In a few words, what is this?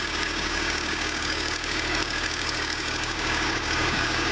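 backhoe engine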